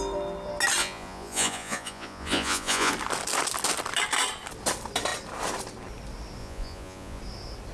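Metal mosquito-coil cases clinking and knocking as they are handled and set down on gravel: a quick, irregular run of light metallic clinks that stops about two seconds before the end.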